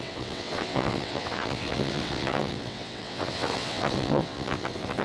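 Strong, gusty wind buffeting the microphone over a rough sea, with storm waves breaking and washing against the rocks and seawall in repeated rushes.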